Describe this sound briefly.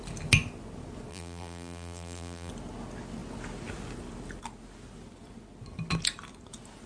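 Close-up eating sounds: chewing a mouthful of peach with crunchy granola, with sharp clicks of cutlery on a porcelain plate now and then.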